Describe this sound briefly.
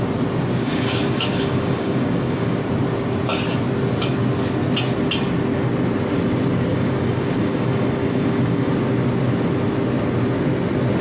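A spatula scraping and knocking against a wok while chicken breast and chives are stir-fried, over steady sizzling.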